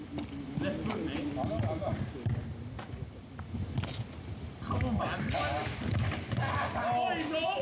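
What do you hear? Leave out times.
A football thudding on a hard tarmac court, bounced and kicked again and again.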